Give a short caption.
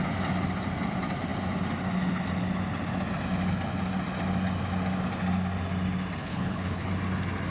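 Kubota DC70 combine harvester's diesel engine running steadily under load while cutting rice, a constant low hum with the machine's mechanical noise over it, swelling and easing a little now and then.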